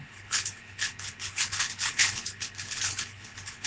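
Plastic 3x3 speedcube being turned quickly by hand while it is scrambled, its layers clacking in a fast, uneven run of sharp clicks that starts about half a second in and stops just before the end.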